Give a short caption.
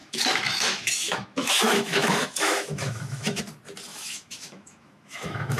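Thin wooden shims scraping and knocking against the floor and cabinet base as they are slid under a kitchen base cabinet to level it, in short irregular scrapes.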